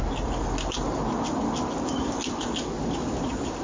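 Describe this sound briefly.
Grey squirrel nibbling a biscuit.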